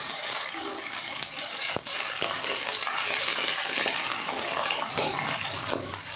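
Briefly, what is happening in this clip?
Sliced onions sizzling in hot oil in a kadhai as they fry towards red-brown, stirred with a spoon that scrapes and knocks against the pan a few times.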